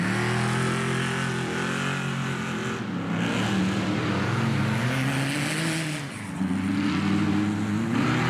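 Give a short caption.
Off-road race car engine revving hard, its pitch dropping and climbing again and again with throttle lifts and gear changes.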